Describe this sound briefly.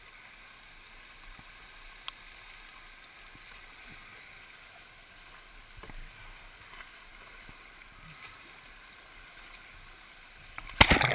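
Muddy floodwater rushing steadily through whitewater rapids, with a few faint knocks.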